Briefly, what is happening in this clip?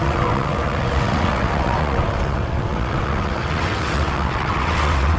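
Highway traffic: cars and trucks pass at speed one after another, each one swelling up and fading away over a steady road noise.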